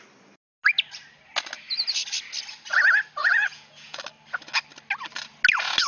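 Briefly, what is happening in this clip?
Superb lyrebird calling in a fast, varied run of clicks, chirps and whistles.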